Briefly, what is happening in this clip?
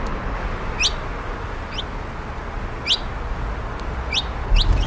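Small songbirds chirping around a backyard seed feeder: short, sharp chirps, scattered and now and then in quick runs of three or four, over a steady low background rumble.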